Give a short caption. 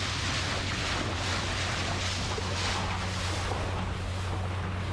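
Boat under way at speed: a steady low motor drone under water rushing and splashing along the hull, with wind buffeting the microphone.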